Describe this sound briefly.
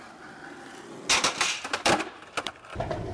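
Skateboard sounds: wheels rolling on pavement and the board clacking against the ground.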